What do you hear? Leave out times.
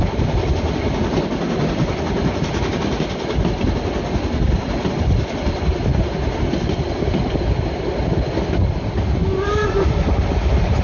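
Narrow-gauge steam train heard from an open coach platform: steady rumble and clickety-clack of the coaches' wheels on the track.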